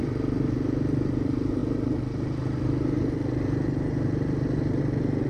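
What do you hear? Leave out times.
Honda three-wheeler's single-cylinder engine running under way on a trail, its note rising and falling with the throttle, with some clattering from the machine over rough ground.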